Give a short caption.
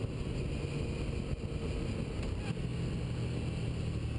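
Motorcycle engine running under load, heard from on the bike. Its pitch climbs with the revs and drops back several times, as at gear changes, over a steady rush of wind and road noise.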